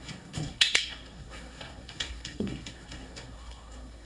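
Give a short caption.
An English mastiff puppy's and a small dog's claws clicking and tapping on a tile floor.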